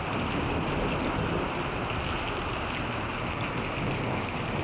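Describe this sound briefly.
Heavy thunderstorm rain pouring down hard and steadily.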